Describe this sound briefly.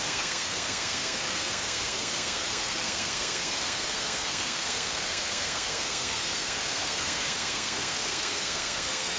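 Steady static hiss of an untuned television or radio, even and unbroken, with most of its weight in the high treble.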